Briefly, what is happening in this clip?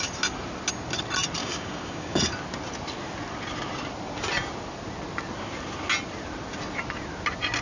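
Close handling of camp gear.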